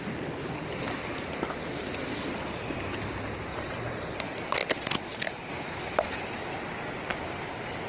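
Steady rush of a shallow river's flowing water. A little past halfway comes a quick cluster of sharp clicks, then one louder click soon after.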